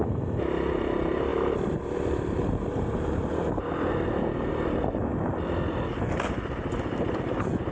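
Kawasaki KLX300's single-cylinder four-stroke engine running steadily under way on a dirt track, mixed with heavy wind buffeting on the action camera's external microphone.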